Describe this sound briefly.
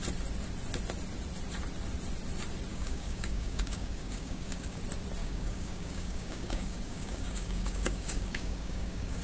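Soft fabric rustling and scattered small ticks as a sewn, lined fabric dog boot is worked right side out by hand, over a faint steady low hum.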